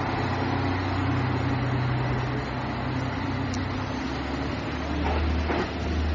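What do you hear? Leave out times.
Steady diesel engine drone heard from inside the cabin of a dual-mode vehicle, a minibus built to run on road and rail.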